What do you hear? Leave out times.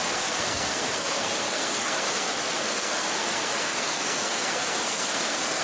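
Mountain river rapids: fast water rushing over boulders in whitewater, a steady even rush.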